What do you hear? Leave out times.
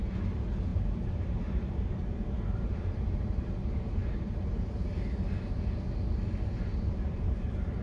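Vehicle engine idling steadily, a constant low rumble heard from inside the cab.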